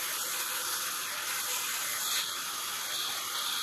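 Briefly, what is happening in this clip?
Large sawmill band saw running and ripping a small log lengthwise, a steady hissing noise.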